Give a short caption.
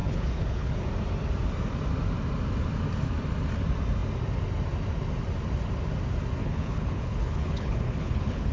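Automatic car wash heard from inside the car: water spraying and streaming over the glass and body with the machinery's steady low rumble, broken by a few brief knocks.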